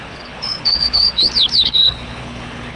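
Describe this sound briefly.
Birdsong.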